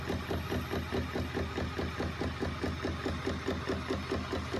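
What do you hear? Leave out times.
Home-built flapping-wing magnet mechanism with a spinning flywheel, driven by an electric motor, running with a fast, even mechanical beat of knocks from its linkages.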